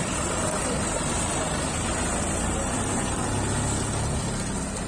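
Diesel engine of a Dasmesh 912 combine harvester running steadily with a low, even rumble.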